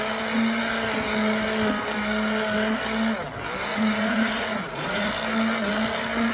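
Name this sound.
blender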